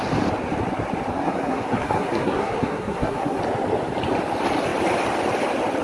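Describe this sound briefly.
Steady rushing of sea surf on the shore mixed with wind buffeting the microphone.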